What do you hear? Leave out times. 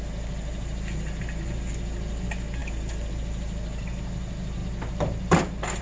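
Vehicle engine idling steadily, with scattered knocks and clanks as scrap is handled and loaded.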